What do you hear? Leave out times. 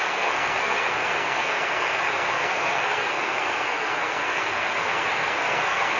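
Steady, even rushing noise, constant throughout, with no separate drops, knocks or voices standing out.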